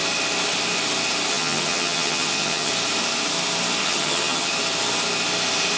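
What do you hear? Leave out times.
Belt grinder running with a steady high hiss as a curved steel scabbard fitting is ground against its abrasive belt.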